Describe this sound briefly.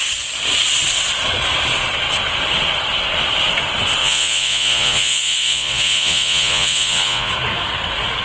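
Narrow-gauge steam tank locomotive No. 403 hissing steadily as steam blows from its cylinder drain cocks while it moves slowly.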